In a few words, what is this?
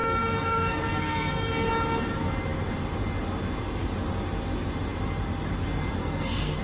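train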